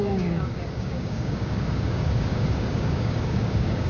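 Steady cabin noise of a stopped car with its air conditioning running, a low even hum and hiss. A drawn-out vocal note fades out about half a second in.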